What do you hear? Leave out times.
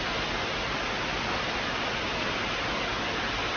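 Steady, even hiss of an automatic crystal grinding and polishing machine at work, holding one level without any rhythm or separate strokes.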